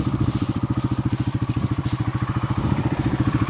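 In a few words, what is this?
engine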